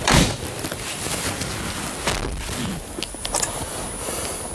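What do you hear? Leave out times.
Doors being handled.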